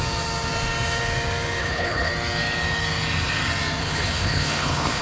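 Radio-controlled model airplane's engine running as the plane flies overhead: a steady, high whine whose pitch drifts slightly, over a low wind rumble on the microphone.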